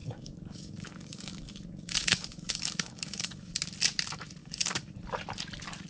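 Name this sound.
mud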